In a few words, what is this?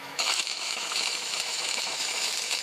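power tool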